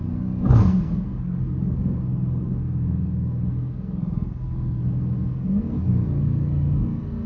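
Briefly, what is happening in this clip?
Dodge Challenger R/T's 5.7-litre Hemi V8 running steadily while cruising on a wet road, heard from inside the cabin, its pitch rising and falling a little. A few sharp clicks cut through.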